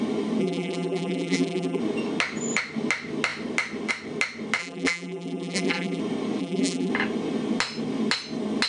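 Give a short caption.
Blacksmith's hammer striking a red-hot iron ring on the anvil horn, shaping the ring of a bottle opener.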